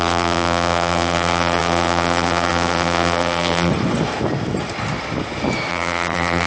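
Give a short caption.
The Case 1070 tractor's 7.4-litre six-cylinder diesel engine running at a steady speed.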